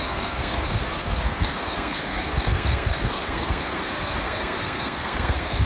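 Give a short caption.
Insects chirping in a steady, evenly pulsed rhythm over the even rush of a flooded river.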